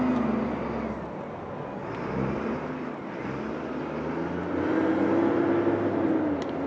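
A motor vehicle's engine running close by, its pitch rising and falling twice, loudest just after the start and again from about four and a half to six and a half seconds in.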